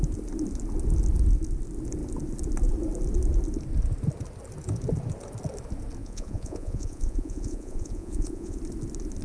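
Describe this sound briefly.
Underwater water noise picked up by a submerged camera: a loud, uneven rumble of water moving around the microphone, with a faint steady crackle of fine ticks high above it.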